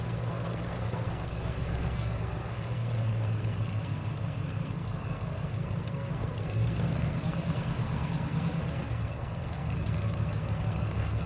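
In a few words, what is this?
engine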